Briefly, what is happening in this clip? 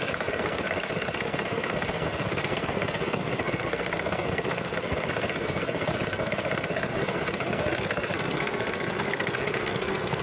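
Small vintage stationary engines running steadily.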